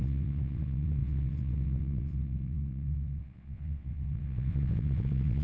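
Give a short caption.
Wind buffeting the microphone of a GoPro HD Hero2 carried aloft on a stunt kite: a loud low rumble that surges and drops as the kite swoops.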